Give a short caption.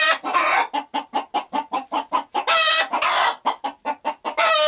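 A flock of domestic chickens clucking in a dense run of short, overlapping calls.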